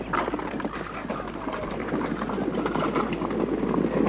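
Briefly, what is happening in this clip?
Hoofbeats of a group of galloping horses, a dense patter that grows steadily louder as the riders approach.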